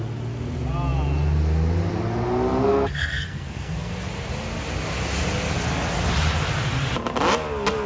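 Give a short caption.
Car engines running and revving at a drag-strip starting line.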